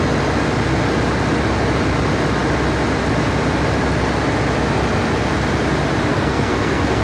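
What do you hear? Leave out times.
Cabin noise of a 1946 Aeronca Champ in flight: the small piston engine and propeller droning steadily under a rush of wind.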